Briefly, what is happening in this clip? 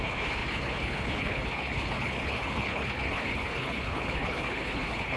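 Fire engine's diesel engine running steadily, a low even hum.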